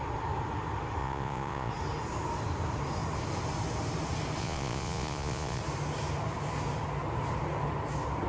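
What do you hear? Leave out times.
Running noise inside an MTR M-Train metro car: a steady wheel-on-rail rumble with a hum and a higher hiss, heard from inside the car as the train travels between stations.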